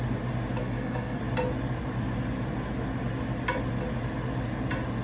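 Spatula scraping and tapping in a skillet of hot, sizzling ground beef, a few short scrapes spread through, over the steady hum of an air fryer running.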